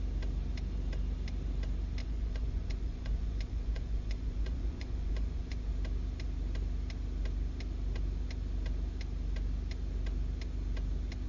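Car interior driving noise at highway speed: a steady low road and engine rumble with a faint hum, and an even ticking, nearly three ticks a second, running throughout.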